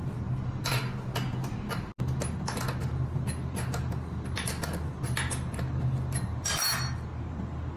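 Metal hand tools and scooter suspension parts clinking and knocking as they are handled, a string of short sharp clicks, the loudest a ringing metallic clink about six and a half seconds in, over a steady low hum.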